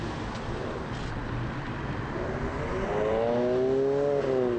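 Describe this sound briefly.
Volkswagen Scirocco engines accelerating hard past the camera one after another. Each time the revs climb, drop at a gear change and climb again.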